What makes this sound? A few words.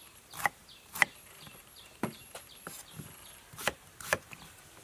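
knife chopping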